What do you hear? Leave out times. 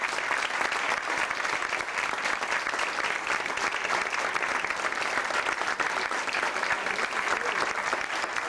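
Audience applauding steadily: dense, continuous hand-clapping.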